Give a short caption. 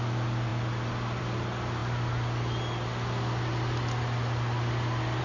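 AM General military cargo truck's engine working hard at a steady pitch while dragging a weight-transfer pulling sled.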